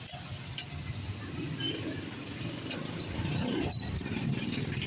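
Street traffic: a vehicle engine running steadily, swelling about three seconds in, with a few light clicks of metal tongs.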